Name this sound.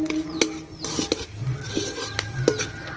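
spatula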